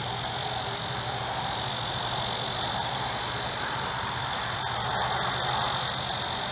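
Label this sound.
insects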